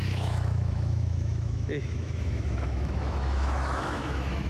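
A motor vehicle's engine running close by with a steady low hum, and the noise of a passing vehicle swelling and fading about three to four seconds in.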